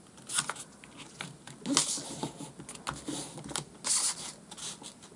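Origami paper being folded and handled: a few short, faint paper rustles and creasing sounds, about half a second in, around two seconds and around four seconds.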